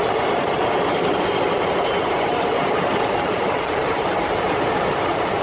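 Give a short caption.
M35A2 2½-ton military truck's multifuel inline-six diesel running as the truck drives, heard from inside the cab.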